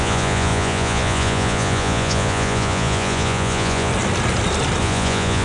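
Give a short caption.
Water splashing steadily down a small stacked-rock waterfall into a shallow stream.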